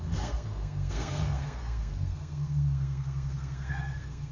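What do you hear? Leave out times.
A 2008 Chevy Express 1500's 4.3-litre V6 running in reverse gear while the parking brake holds the van, testing the newly fitted parking brake.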